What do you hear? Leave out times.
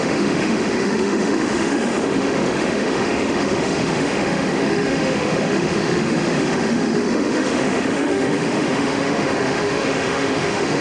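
Freight cars of a passing train rolling by at speed: a steady, loud noise of steel wheels running on the rails.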